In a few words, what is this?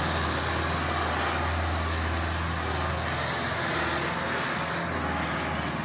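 tractor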